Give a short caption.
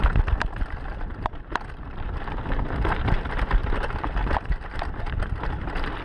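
Mountain bike riding fast down a dirt and stone singletrack: tyres rolling and crunching over the trail, with frequent clicks and knocks as the bike rattles over bumps, and wind rumbling on the microphone.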